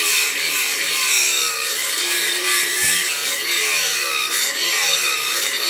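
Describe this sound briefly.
Electric angle grinder with an abrasive disc grinding the steel blade of a leaf-spring billhook. The grinding is loud and continuous.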